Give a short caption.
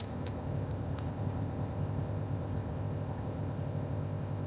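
Window-unit air conditioner running with a steady hum.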